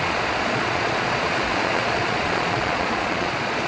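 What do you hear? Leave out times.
A steady, even rushing noise that does not change.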